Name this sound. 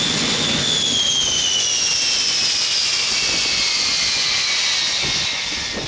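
jet engine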